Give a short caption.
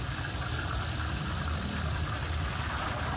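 Oyster balls deep-frying in a large wok of bubbling oil, over a steady low mechanical hum.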